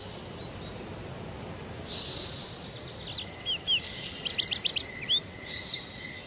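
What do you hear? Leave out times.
Birdsong.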